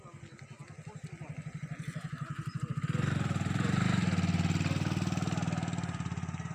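A small vehicle's engine passing close by, with a fast, even pulse of firing strokes: it grows louder over the first three seconds, is loudest around the middle, then fades away.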